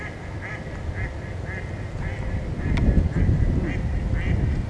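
A bird calling over and over in short notes, about two a second. Under it is a low rumble that swells about three seconds in, with one sharp click there.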